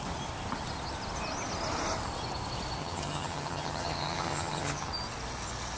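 Outdoor ambience: a steady low rumble with faint, short high tones scattered through it and a soft click about half a second in.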